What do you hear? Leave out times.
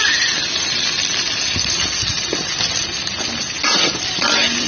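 Cubed potatoes sizzling in hot oil in an iron karai.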